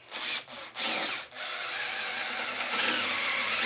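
Power drill spinning a 72-inch flex auger bit down through a wooden fire stop inside a wall cavity. It starts with a few short pulses, then runs steadily, its speed rising and falling under load as the bit bores through.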